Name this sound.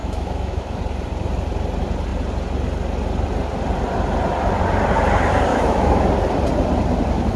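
car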